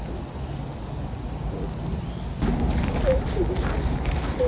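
Crickets trilling steadily as a thin high tone over outdoor background noise. About halfway through, the sound cuts abruptly to a louder low rumble on the microphone, with the insect tone still faintly there.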